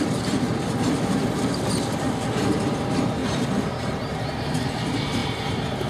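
Canadian Pacific diesel locomotive passing close by: a steady rumble of the engine, with wheels clicking over the rail joints.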